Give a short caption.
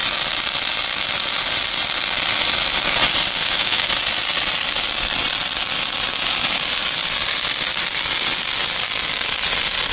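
A sparkler is drawn out of its paper package with rustling and a few sharp clicks.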